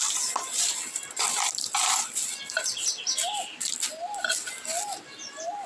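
Potting soil crunching and rustling in short strokes as hands press it down around a freshly repotted seedling in a concrete pot, with one sharp click about half a second in. From about halfway a bird calls over and over, short notes a little under a second apart.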